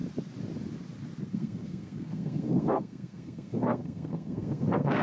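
Wind buffeting the microphone of a handheld recorder while skiing downhill: a steady low rush with several louder gusts about two and a half, three and a half and five seconds in.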